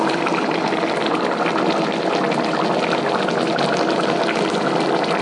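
Pork curry boiling in a wide wok: a steady bubbling hiss with a dense run of small bubble pops.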